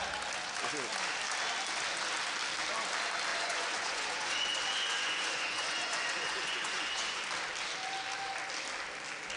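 Audience applauding: steady, dense clapping that eases off slightly near the end.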